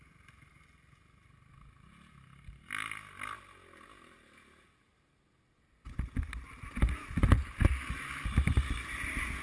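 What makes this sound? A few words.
motorcycle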